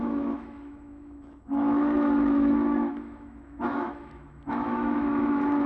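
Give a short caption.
Norfolk & Western 611 steam locomotive's chime whistle sounding several tones together in four blasts: long, long, short, long. This is the grade-crossing signal.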